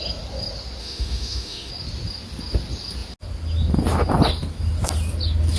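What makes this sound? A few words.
chirping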